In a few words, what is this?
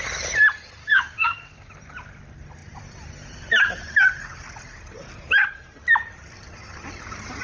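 dog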